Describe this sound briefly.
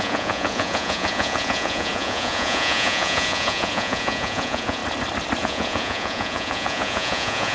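Fuji-Bell 204B-2 helicopter's Lycoming T53 turboshaft running after engine start, a steady high whine, with its two-bladed main rotor turning at low speed.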